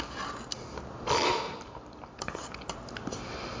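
A short, loud slurp of brewed coffee sucked from a cupping spoon about a second in, the way cuppers spray coffee across the palate to taste it, followed by faint small clicks.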